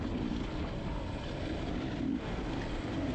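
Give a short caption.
Beta 300 RR two-stroke dirt bike engine being ridden over singletrack, its revs rising and falling continuously as the throttle is worked.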